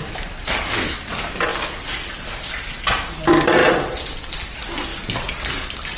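Crackling, rustling handling noise as the camera is carried and moved, with scattered small clicks and a short, louder clatter about three and a half seconds in.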